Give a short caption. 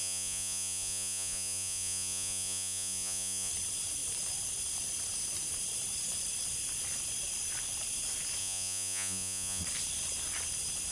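Steady, shrill chorus of night insects such as crickets, holding several high pitches at once.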